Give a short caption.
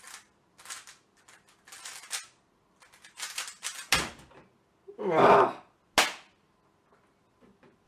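Magnetic speedcube (QiYi Valk Power M) being turned very fast in a speedsolve.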